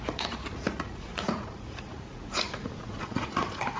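A small paperboard Happy Meal toy box being opened by hand: its tab is pulled free and the flaps are folded back, giving a series of sharp card clicks and crinkles about a second apart.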